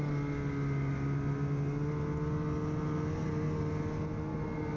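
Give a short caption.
Ski-Doo Summit 850 two-stroke snowmobile engine running hard under throttle at nearly steady high revs.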